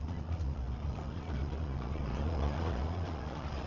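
Running noise of the Kurobe Gorge Railway's narrow-gauge open trolley train heard from aboard: a steady low rumble of wheels on rails with a rushing haze over it, a little louder about halfway through.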